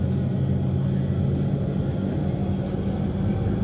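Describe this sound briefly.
Electric rack railway railcar running: a steady low rumble with a hum of several low tones.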